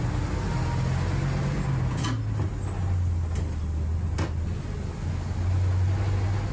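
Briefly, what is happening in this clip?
The International Red Diamond 501 straight-six gas engine of a 1955 Gillig school bus pulling the bus along, heard from inside the cabin.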